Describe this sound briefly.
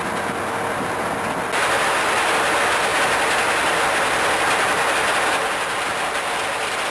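The Napier Deltic two-stroke opposed-piston diesel engines of a Class 55 Deltic locomotive idling with a steady rattling drone.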